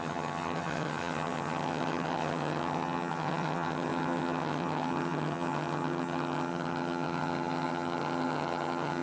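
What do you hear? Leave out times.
Diesel engines of New Holland tractors working hard under load as the TM155 tows the mud-stuck G210, the engine note stepping up and down in pitch several times.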